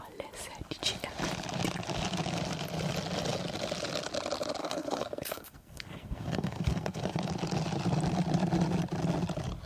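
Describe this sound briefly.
Silicone scrubber glove with rubber bristles rubbed against the microphone grille.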